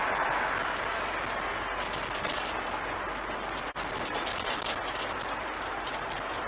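Steady rushing noise of a ride on a London bus: road and traffic noise mixed with wind noise, with a split-second drop-out about four seconds in.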